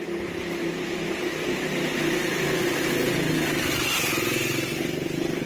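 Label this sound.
motor vehicle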